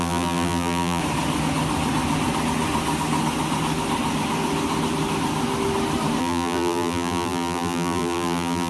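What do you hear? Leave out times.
Z-fold hand towel paper production line running.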